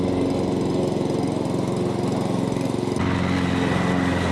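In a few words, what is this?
lawn mower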